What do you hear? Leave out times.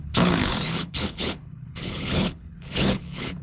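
Chevy Silverado pickup engine idling steadily.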